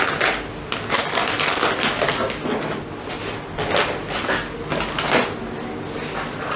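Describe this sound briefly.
Plastic food packaging crinkling and rustling as it is handled, with many light, irregular clicks and taps.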